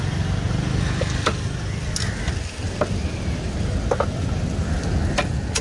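Knife and cleaver chops on a wooden log chopping block as tuna is cut into chunks: about seven sharp blows spaced irregularly, two in quick succession a little past three and a half seconds in. A steady low rumble runs underneath.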